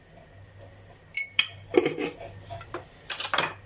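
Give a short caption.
A metal spoon clinking and tapping against a stainless steel mixing bowl as pepper is shaken in.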